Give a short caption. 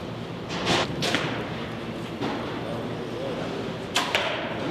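Compound bows being shot.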